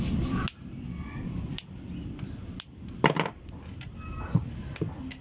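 Small clicks and taps of hands handling an electric fan motor's wound stator and its cable-tied lead wires, with one louder knock near the middle. A steady low background rush cuts off about half a second in.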